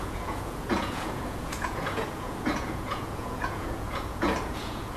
Espace Carpano & Pons, Pl. du 11 Novembre, Cluses, France - Symphonie horlogère
Musée de l'horlogerie à Cluses. Calme et tic tac horlogers .